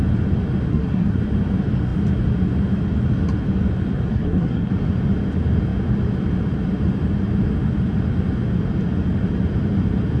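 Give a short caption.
Steady cabin noise inside a Boeing 787-8 in flight: an even, low rumble of engines and airflow with a faint high tone above it.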